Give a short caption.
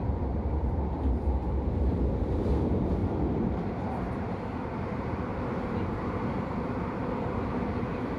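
Cabin noise of an MTR Tung Chung line A-train (Adtranz-CAF electric multiple unit) on the move: a steady rumble of wheels on rail and running gear.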